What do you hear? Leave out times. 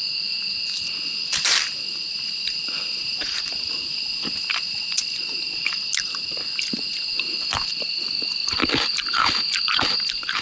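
Hands tearing open spiny green fruit husks and handling dry leaf litter.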